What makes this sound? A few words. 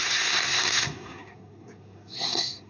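welding arc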